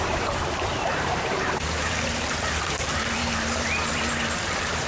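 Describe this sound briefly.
Shallow creek water running over rocks: a steady rushing trickle.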